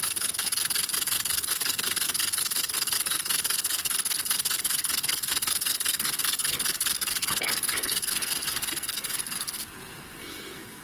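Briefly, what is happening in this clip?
Handmade brass V-twin model steam engine running fast, a quick even chuffing with steady steam hiss.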